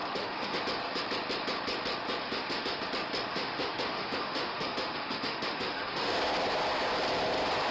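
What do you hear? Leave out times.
Small two-stroke engine of a gas ice auger running with an uneven, pulsing idle.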